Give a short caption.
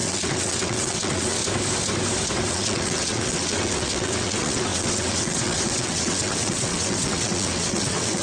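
Heidelberg Speedmaster SM 74 four-colour sheetfed offset press running.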